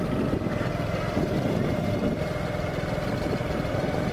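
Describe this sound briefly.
A motorbike engine running steadily while riding, with an even drone and no change in speed.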